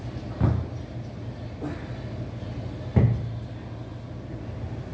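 Two heavy thuds about two and a half seconds apart, with a lighter knock between them, typical of dumbbells being set down, over a steady low hum.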